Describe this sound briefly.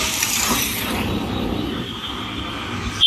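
A click from the ignition key being turned in a Hero Honda scooter's key switch, over steady outdoor noise.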